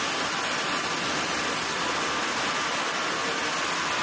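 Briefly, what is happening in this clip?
Steady, loud noise of a running sawmill line: conveyor chains, rolls and saws running together, with a faint steady whine through most of it.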